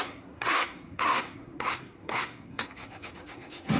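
A knife blade scraping across a plastic cutting board, sweeping chopped vegetables off into a bowl: about six short scraping strokes, roughly two a second, growing weaker in the last second.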